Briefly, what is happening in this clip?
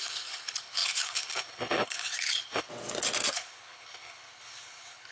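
Stiff foil-finish trading cards being slid off one another in the hand, giving a few short dry clicks and scrapes.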